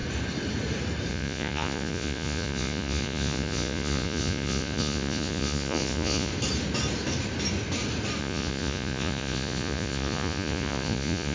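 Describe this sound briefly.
Freight train of open gondola wagons rolling past close by: a steady rumble of wheels and wagon bodies, with regular clickety-clack as the wheelsets cross the rail joints.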